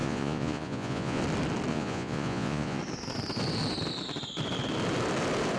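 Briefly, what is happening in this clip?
Fireworks barrage: many aerial shells bursting at once, merging into a loud continuous rumble shot through with crackle.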